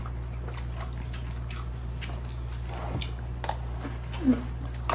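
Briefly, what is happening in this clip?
People eating at a table: scattered light clicks of chopsticks against bowls and dishes over a steady low hum.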